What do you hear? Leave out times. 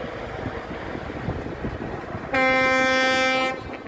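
Semi-truck air horns sounding over the running of passing heavy trucks. A long blast opens.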